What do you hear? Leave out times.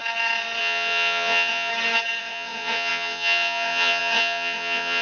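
CNC router spindle whining steadily as its cutter carves a wooden workpiece on a rotary axis, with a rough cutting noise under the whine.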